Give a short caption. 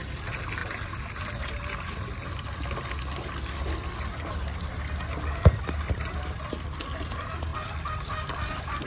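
Water from a garden hose trickling steadily into a metal bucket as it fills.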